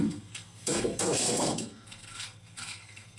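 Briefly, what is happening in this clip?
Grips or spanner clicking and scraping on the plastic backnut under a toilet cistern's flush valve as it is worked loose, with knocks from the cistern being handled. The sounds come in irregular bursts, busiest in two spells, with quieter gaps between.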